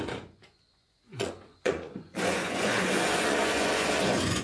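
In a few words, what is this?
drill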